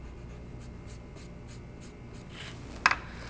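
A pencil's eraser end rubbing lightly over painted lettering on a wooden board in quick back-and-forth strokes, erasing leftover pencil lines. A single sharp knock sounds about three seconds in.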